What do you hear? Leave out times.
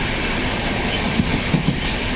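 Running noise of a passenger train heard from aboard an LHB coach: a steady rumble and rattle of wheels on the rails, with a faint steady high whine.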